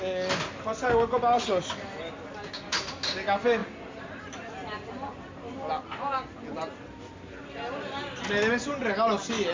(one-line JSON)
{"title": "Calle Marx, Madrid, España - Snack Bar", "date": "2018-11-29 18:30:00", "description": "This audio shows the different sounds that we can hear in the snack bar of the Faculty of Philosophy of the University.\nYou can hear:\n- Waiter / Client talking\n- Dish, Glass, and Cutlery noises\n- Coin noise\n- Background Voices\n- Dishwasher\nGear:\n- Zoom h4n\n- Cristina Ortiz Casillas\n- Erica Arredondo Arosa\n- Carlos Segura García", "latitude": "40.55", "longitude": "-3.70", "altitude": "724", "timezone": "Europe/Madrid"}